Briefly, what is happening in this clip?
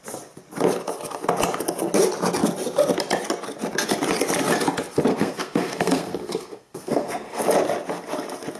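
Handling noise from camera-box packaging: a cardboard box insert and plastic-bagged mounts rustling and clattering in a dense run of small knocks and crinkles.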